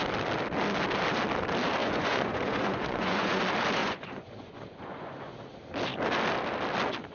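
Wind buffeting the microphone of a camera on a road bicycle ridden at racing speed, loud and steady. It drops abruptly about three and a half seconds in to a quieter rush, then swells again briefly a couple of seconds later.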